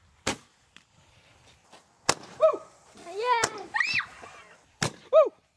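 A tipped-over Roman candle lying on the grass, firing: four sharp pops, about a second and a half apart, as it shoots out its stars. Short shouted exclamations come between the pops.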